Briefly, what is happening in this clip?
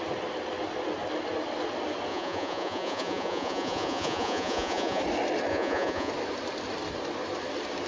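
Lionel LionMaster Challenger 4-6-6-4 O-gauge model steam locomotive pulling freight cars around a track loop: a steady run of motor and wheels on the rails.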